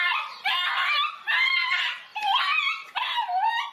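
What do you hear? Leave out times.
Dog yelping in fright, a run of about seven high-pitched, wavering cries in quick succession, while it is pinned under a stuffed toy tiger.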